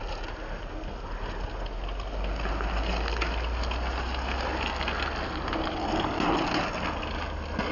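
BMX bike tyres rolling over dirt and asphalt track, a steady hiss of riding noise over a low rumble, with three sharp clicks or knocks in the second half.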